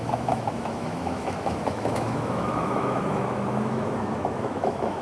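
Downtown street traffic: vehicles running past with a steady low hum, and two short runs of quick ticks, one near the start and one near the end.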